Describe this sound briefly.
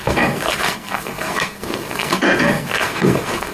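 Latex-gloved hands kneading and squeezing a raw cabbage naem mixture of shredded cabbage, ground pork and cooked rice in a plastic bowl. Irregular wet squishes and smacks.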